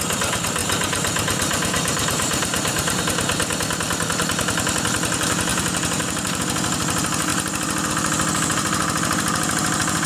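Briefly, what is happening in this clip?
Single-cylinder Yanmar diesel engine of a two-wheel hand tractor running steadily with a rapid, even beat, under load as the tractor pulls a moldboard plow.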